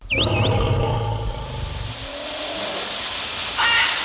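A lion roaring, deep and loud for about two seconds and then fading. Two quick chirps come at the start, and a short bird call comes near the end.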